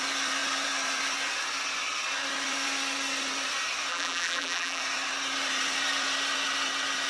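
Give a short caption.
Rotating hot air brush (hair-dryer brush) running steadily: the rush of blown air with a constant motor hum.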